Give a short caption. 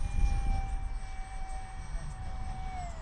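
A 50mm electric ducted fan on a 4S battery, powering a 3D-printed Avro Vulcan model in flight, with a steady high whine.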